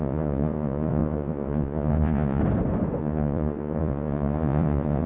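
Strong wind blowing in gusts, a deep rumbling rush that swells about two seconds in and then eases.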